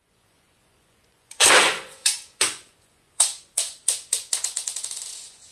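Cyma AK-47 airsoft electric gun firing 0.25 g BBs at a bedside lamp. A loud first crack comes about one and a half seconds in, followed by a string of sharp cracks at uneven spacing, the last ones coming quicker and quicker and fading away.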